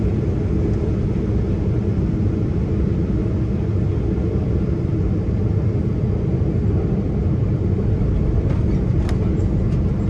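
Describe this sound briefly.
Boeing 777-200 engines and airflow heard from inside the cabin during landing.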